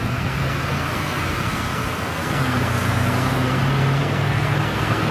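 Vehicle engines running: a steady low hum over road noise, its pitch shifting slightly about two and a half seconds in.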